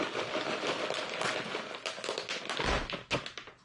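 Plastic bag of shredded cheddar cheese crinkling as it is shaken out into a stainless steel bowl, with a thump just under three seconds in, then quiet.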